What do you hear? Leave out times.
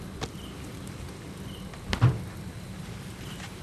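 Crickets chirring steadily, a faint high pulsing trill over quiet night ambience.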